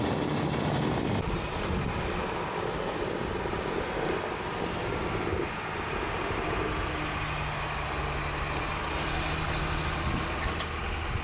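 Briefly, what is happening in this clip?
Diesel engine of an M1078 military truck running, heard in a string of short clips.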